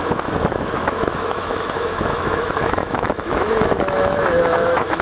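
Motorcycle being ridden along a road, its engine running under wind buffeting and crackling on the bike-mounted microphone.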